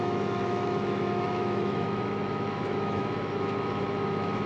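Tractor engine running steadily under load while pulling a planter, heard from inside the cab as an even drone with a constant hum.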